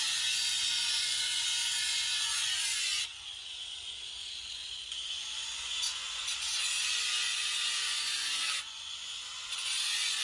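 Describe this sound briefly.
Electric angle grinder with an abrasive disc grinding the side of a stainless steel beer keg.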